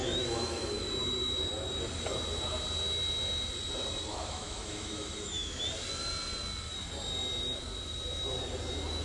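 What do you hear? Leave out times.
Eachine E129 micro RC helicopter's small electric motor and rotor whining at a steady high pitch.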